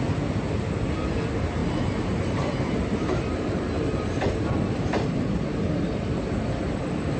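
Trains running side by side: a steady rolling rumble of wheels on rail, with wheels clacking over rail joints a few times in the second half.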